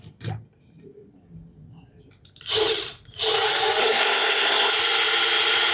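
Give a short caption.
Cordless drill boring a hole through a plastic drink bottle, running in a short burst.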